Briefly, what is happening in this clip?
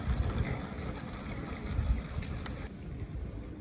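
Wind buffeting the microphone in low rumbling gusts, three stronger surges, over steady outdoor background noise.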